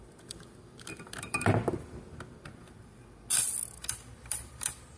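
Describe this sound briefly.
Plastic toy rescue helicopter's winch being worked by hand.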